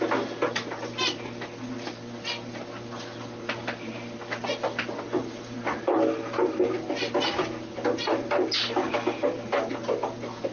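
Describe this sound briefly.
Cat meows with repeated knocks and bumps inside a front-loading washing machine drum, over a steady low hum.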